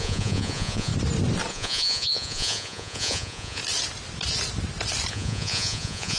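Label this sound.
knife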